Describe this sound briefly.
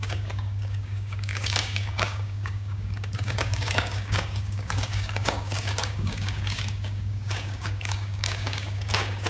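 Plastic courier mailer bag crinkling and crackling in irregular bursts as hands handle it, over a faint steady low hum.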